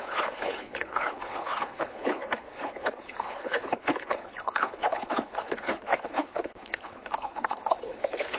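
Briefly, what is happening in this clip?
Close-miked biting and chewing of macarons.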